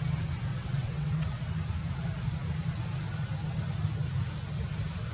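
Steady low rumble of outdoor background noise, with no distinct event.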